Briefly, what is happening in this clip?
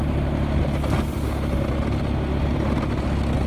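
Honda Rubicon ATV's single-cylinder engine running steadily as the ATV pushes snow with its front plow blade.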